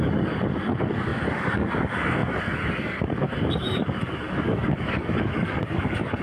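Wind buffeting the microphone of a riding motorcycle at highway speed, a loud, uneven rumble, with road and traffic noise underneath.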